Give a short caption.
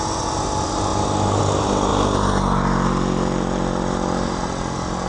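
Align T-Rex 500 electric RC helicopter flying figure-eight loops in idle-up, its rotor and motor running steadily.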